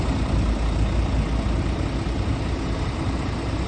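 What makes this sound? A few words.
truck engine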